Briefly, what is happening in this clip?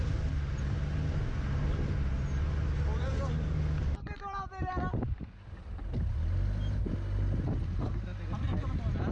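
Tata Sumo's engine and tyres on a rough gravel mountain road, heard from inside the cabin as a steady low rumble.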